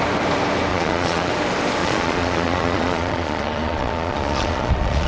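Construction site din from heavy tracked machinery working in a building pit: diesel engines running with a steady mechanical rumble and rattle. A deeper engine rumble swells near the end.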